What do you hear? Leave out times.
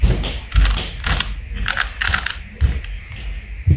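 Plastic layers of a 3x3 Rubik's Cube being turned by hand in quick runs of moves, clicking and clacking in irregular clusters with short pauses between them.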